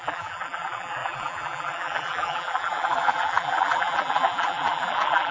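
Steady hiss of an old film soundtrack, swelling gradually, with faint crackling ticks from about halfway through.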